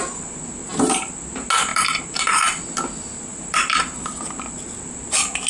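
Scattered metallic clinks and knocks as the metal weight inside a dynamic microphone's metal handle is worked loose and shifted about, about seven taps spread over several seconds.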